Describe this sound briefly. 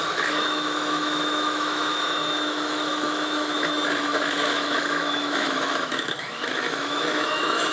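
Electric mixer running steadily, beating eggs into creamed butter and sugar for cupcake batter.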